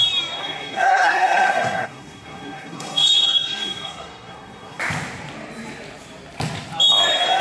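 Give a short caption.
Indoor volleyball play in a large gym hall: the ball being hit and bouncing with sharp, reverberant smacks at irregular moments, among the shouts and calls of players.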